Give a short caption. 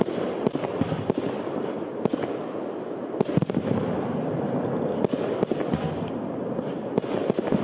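Fireworks display: aerial shells bursting and crackling almost without pause, with many sharp bangs.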